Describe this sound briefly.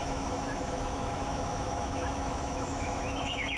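Forest insects droning steadily with a constant high whine.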